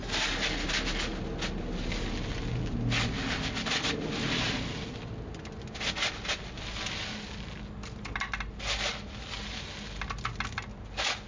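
Coarse rock salt (sal gruesa) shaken from a cardboard box and sprinkled by hand onto raw beef on a metal tray: irregular bursts of crackly grain clicks, several separate clusters, over a faint steady low hum.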